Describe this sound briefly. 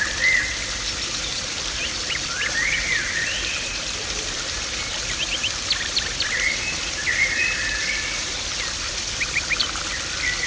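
Garden pond water splashing and trickling steadily.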